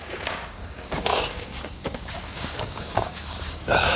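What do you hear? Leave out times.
Hand-work noises: scattered knocks, scrapes and rustling as a person handles a tape measure and hand tools on a concrete shop floor.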